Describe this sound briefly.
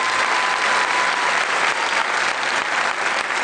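Theatre audience applauding steadily, a dense patter of many hands clapping.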